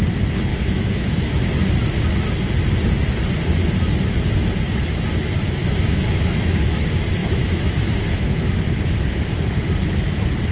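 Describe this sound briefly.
Steady low cabin noise inside a Boeing 787-8 during the climb after takeoff: its Rolls-Royce Trent 1000 engines running at climb power, with the rush of air past the fuselage.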